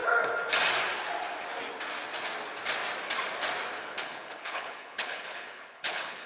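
A run of irregular light knocks and taps, about two a second, loudest about half a second in and growing fainter.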